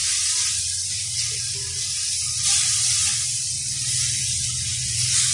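Chicken and vegetables sizzling on high heat in a metal pot, just wetted with sauce and water and being stirred with a spatula: a steady hiss, over a steady low hum.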